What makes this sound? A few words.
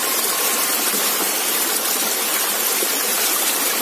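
river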